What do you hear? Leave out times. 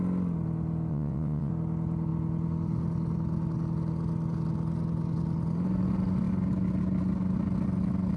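Drag-racing street car engines run loud at a low idle. They step up to steady raised revs and hold them at the starting line.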